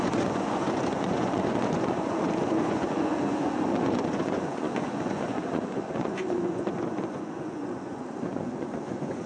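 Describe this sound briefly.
Tram running along its track, heard from inside the car.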